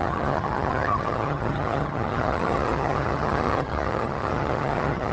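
Loud, steady rushing outdoor noise with heavy low rumble, with faint voices in the background near the start.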